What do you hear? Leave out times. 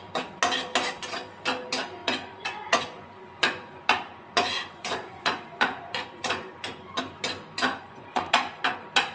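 Metal spatula scraping and tapping against a metal kadai in quick, sharp strokes while stirring paste and chopped green chillies.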